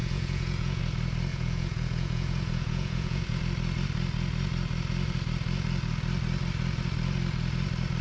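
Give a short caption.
Vehicle engine running steadily under way, heard on board over road and wind noise.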